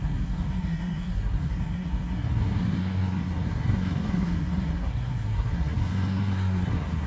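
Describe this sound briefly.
Side-by-side UTV engine running, its revs rising and falling again and again.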